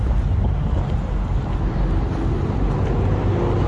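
Steady low rumble of outdoor background noise: wind on the microphone mixed with road traffic.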